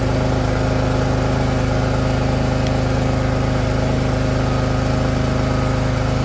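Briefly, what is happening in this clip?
Split-Fire 2265 log splitter's small gas engine running at a steady speed.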